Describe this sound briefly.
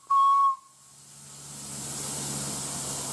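Miniature steam locomotive.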